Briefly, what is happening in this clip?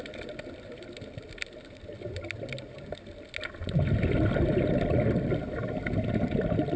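A scuba diver's regulator exhaling, heard underwater.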